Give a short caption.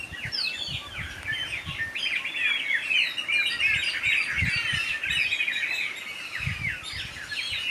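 Many small birds chirping and singing at once, a dense chorus of short, overlapping high calls, with intermittent low rumbles on the microphone.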